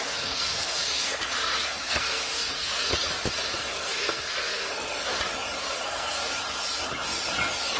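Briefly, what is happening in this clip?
Filter Queen Majestic canister vacuum running, its round dusting brush sucking fine dust off a wooden shelf: a steady rushing hiss of air with a faint motor whine, and a few light knocks as the brush touches the wood.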